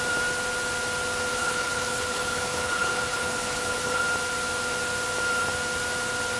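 Cessna 182's Continental IO-550 six-cylinder engine running at low power before takeoff, heard in the cockpit as a steady hiss with a faint steady hum.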